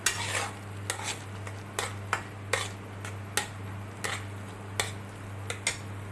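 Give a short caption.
Flat steel spatula stirring and scraping thick, cooking papaya jam around a kadhai, about a dozen short scrapes at an uneven pace.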